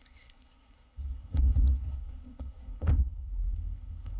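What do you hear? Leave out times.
Handling noise as a person brushes against the camera.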